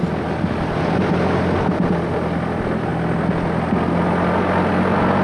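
Car driving along a rough gravel road: a steady engine hum under tyre and road noise, with a few short knocks. It fades in at the start.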